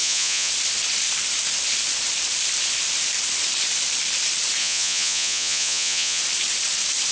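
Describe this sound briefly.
Steady heavy rain: an even, unbroken hiss of falling drops, strongest in the high range, with a fine patter of individual drops throughout.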